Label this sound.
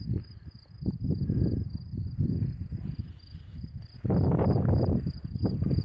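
wind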